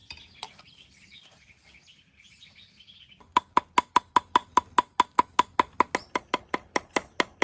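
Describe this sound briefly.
Cleaver chopping red chillies and garlic on a wooden board.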